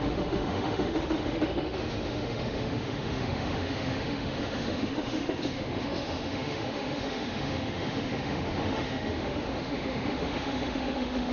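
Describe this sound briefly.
BNSF double-stack intermodal freight train passing close by at speed.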